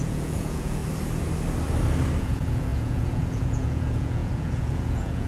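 Diesel engine of heavy road-construction machinery running steadily, its low note shifting about two seconds in as the load or revs change.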